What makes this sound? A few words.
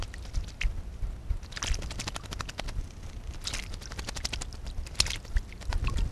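bird bathing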